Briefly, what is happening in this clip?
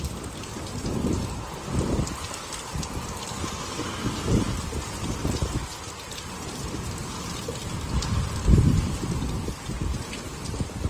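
Heavy rain pouring steadily in a storm.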